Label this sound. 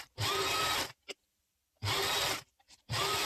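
sewing machine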